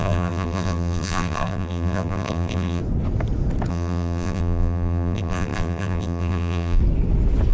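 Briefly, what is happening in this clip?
Small clicks and knocks of gear being handled on a kayak.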